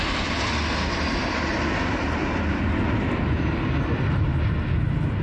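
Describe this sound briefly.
Nine BAE Hawk T1 jets flying past in close formation: a steady jet roar.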